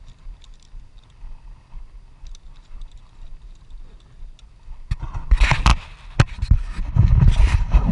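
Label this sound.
camera handling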